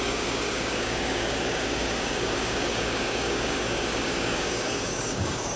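Nakamura-Tome WTS-150 CNC lathe's right spindle, carrying a 6-inch chuck, running at 3,500 RPM with a steady whir. About four and a half seconds in it brakes to a stop with a short falling whine and a small knock.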